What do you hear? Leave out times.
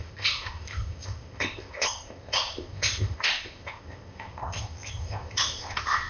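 A person eating by hand from a steel plate.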